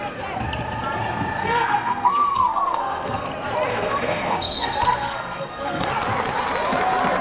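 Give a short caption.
Live basketball play on a hardwood gym floor: the ball bouncing repeatedly, short squeaks from sneakers, and shouting from players and the crowd, echoing in the hall.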